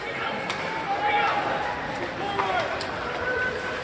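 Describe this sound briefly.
Ice hockey game sound.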